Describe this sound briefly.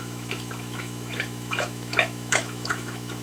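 Aquarium air bubbler feeding a hang-on breeder box's airlift tube.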